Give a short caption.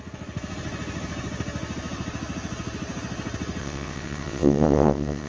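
A motorcycle engine running steadily while riding.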